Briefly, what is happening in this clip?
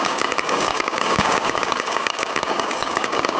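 Fireworks firing at close range from the launch racks: a dense, unbroken rattle of tubes firing and crackling shells bursting overhead.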